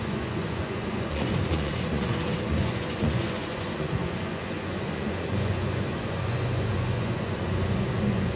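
Cabin running noise of a Solaris Urbino 18 articulated city bus on the move: a steady low drivetrain hum mixed with road noise, the low hum growing stronger about halfway through.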